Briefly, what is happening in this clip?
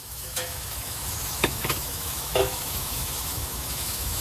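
Black Angus spider steaks sizzling on a hot grill.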